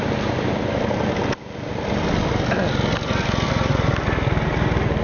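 An engine running steadily with a rapid low pulsing, cut by a brief dip about one and a half seconds in.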